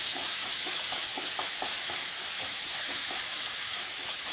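Sliced onions and ginger-garlic-chilli paste sizzling steadily in hot oil in a non-stick kadai while a spatula stirs them, with light scraping ticks of the spatula against the pan.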